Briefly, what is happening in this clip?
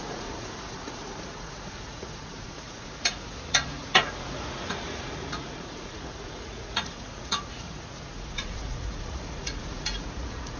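Egg-and-vegetable patties and slices of bread sizzling steadily on a flat-top griddle, with a metal slotted spatula clicking and scraping sharply against the griddle plate many times as the food is turned and pressed.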